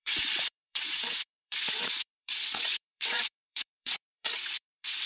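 Onions sizzling as they fry in hot oil with whole spices in a pot, being stirred. The sound cuts out to silence about twice a second.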